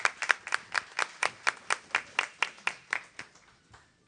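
Applause: a steady run of hand claps, about five a second, fading out near the end.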